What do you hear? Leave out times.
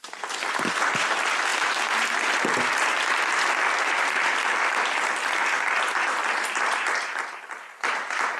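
Audience applause in a lecture hall.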